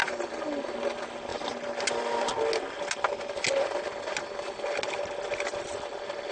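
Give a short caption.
Small tools, screws and metal parts clicking and knocking on a wooden workbench during hand assembly.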